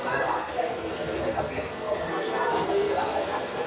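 Background chatter of several people talking at once, with voices overlapping and no single voice standing out.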